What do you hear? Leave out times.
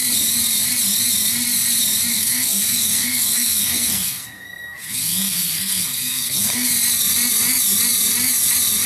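Small electric drive motors and gearing of a 1/16-scale Bruder CAT compact loader model running as it drives.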